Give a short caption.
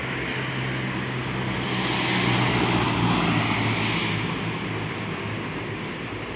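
A small panel van drives past close by.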